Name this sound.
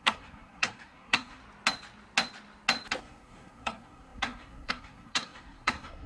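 hammering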